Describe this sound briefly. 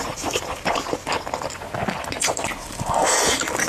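A person biting and chewing fried food close to a clip-on microphone: irregular crunches and mouth sounds, busier in two stretches.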